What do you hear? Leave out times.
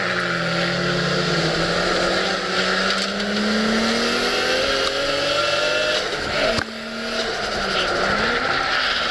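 Drift car's engine revving hard and its tyres squealing through a long slide, heard from inside the cabin.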